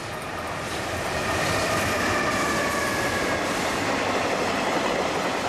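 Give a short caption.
Freight train passing close by.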